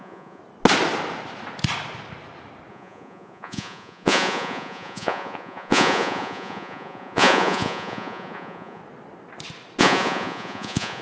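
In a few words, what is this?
fireworks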